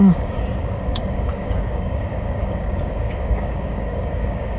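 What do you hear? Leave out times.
Steady low hum inside a parked car while a person drinks soda from a plastic bottle.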